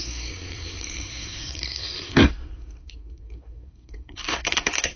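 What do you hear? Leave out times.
Stretch-release adhesive pull tabs being drawn out from under a phone battery.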